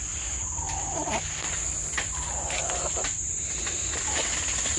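Steady high-pitched insect chorus of crickets, with a couple of faint falling animal calls and a few soft clicks.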